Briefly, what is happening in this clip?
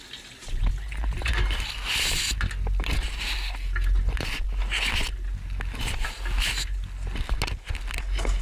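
Miele front-loading washing machine filling: a steady hiss of water running into the drum.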